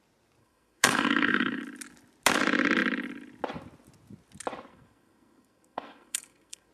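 Two shots from a Smith & Wesson Model 629 .44 Magnum revolver, about a second and a half apart, each ringing out over about a second. A few much fainter sharp pops follow.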